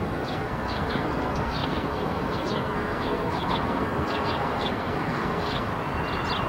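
Small birds chirping over and over, about two short falling chirps a second, above a steady rumble of wind and distant traffic. A faint thin high tone comes in near the end.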